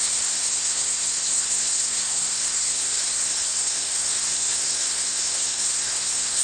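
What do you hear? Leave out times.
Steady, loud hiss of steam jetting from the two spray guns of an electric steam car washer.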